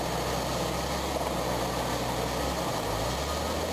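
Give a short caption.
Jeep Cherokee engine running under load as the lifted 4x4 crawls over rocks, its pitch rising and falling as the throttle is worked.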